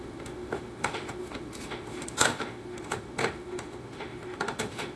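Irregular small clicks of a screwdriver and screw against an HP laptop's metal and plastic chassis as a stubborn screw is worked back in, with one louder click about two and a half seconds in. A faint steady hum sits underneath.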